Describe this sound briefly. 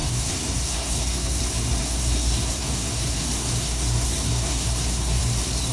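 Tap water running steadily from a faucet into a stainless steel sink.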